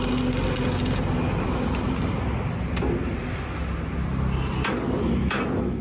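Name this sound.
arc welder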